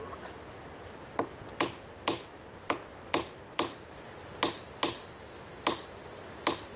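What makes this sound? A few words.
hammer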